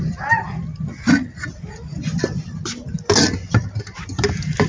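Scattered light clicks and knocks of cooking utensils being handled, irregular and a second or so apart, over a faint low hum.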